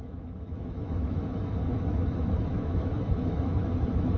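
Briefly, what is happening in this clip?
Low, steady road rumble inside a moving car, picked up by a phone's microphone.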